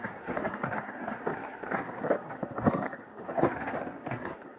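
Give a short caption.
Plastic sled scraping over crusted snow as it is towed, mixed with boots crunching through the snow.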